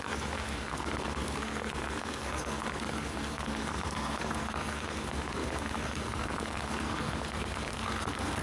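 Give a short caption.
Steady heavy rain falling on open lake water: an even hiss dotted with many small ticks of individual drops.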